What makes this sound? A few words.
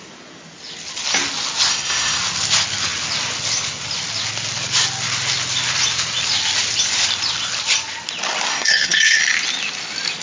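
spatula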